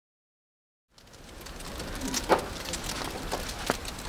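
Silent for about the first second, then faint outdoor ambience fades in: a low steady background with a few faint ticks and taps.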